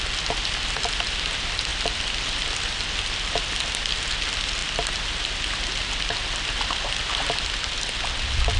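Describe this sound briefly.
Heavy rain in a cloudburst.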